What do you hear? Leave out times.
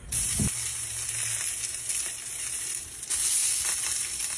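Bacon-wrapped burgers sizzling on a smoker grate.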